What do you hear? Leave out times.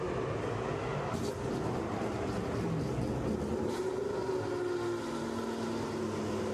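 LMP3 prototype's Nissan V8 idling loud and uneven, with a rough, crackling burble for much of the time.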